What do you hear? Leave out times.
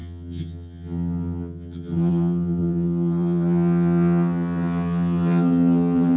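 A 1989 Honda Civic Si's four-cylinder engine, heard from inside the cabin, working hard through an autocross run. Its pitch climbs steadily under throttle and drops sharply several times as the driver lifts, brakes or shifts.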